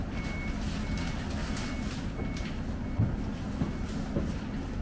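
Vehicle reversing alarm, a single high tone beeping about one and a half times a second over a low engine rumble, fading out about three seconds in. A few footsteps on the wooden floor follow.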